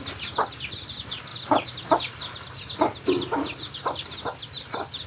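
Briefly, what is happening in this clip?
A brood of young chicks peeping without pause in quick, high, falling chirps, while a mother hen clucks in short low notes among them.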